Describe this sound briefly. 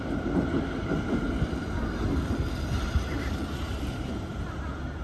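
Sendai Subway Tozai Line 2000 series train running away on elevated track, the rumble of its wheels on the rails slowly fading as it recedes.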